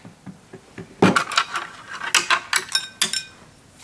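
Tableware clinking: a quick run of light taps and clinks, the first and loudest about a second in, several ringing briefly.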